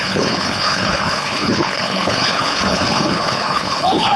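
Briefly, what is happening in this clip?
Steady low drone of a distant outboard motor on an inflatable rescue boat.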